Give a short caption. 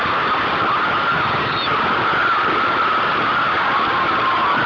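Wooden roller coaster train (a Great Coasters International coaster) running on its track, heard from onboard: a steady loud roar with a wavering whine from the wheels.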